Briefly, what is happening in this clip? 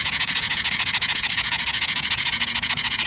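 Pug puppy panting rapidly and hard through an open mouth, out of breath after playing.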